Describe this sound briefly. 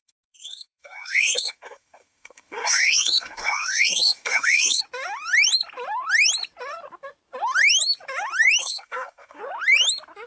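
Guinea pig wheeking.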